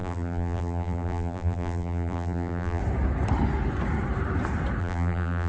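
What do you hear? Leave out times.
Steady outdoor rumble of distant road traffic, with a few faint scattered ticks.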